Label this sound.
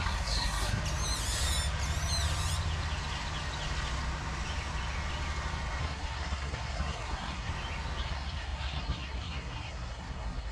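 motor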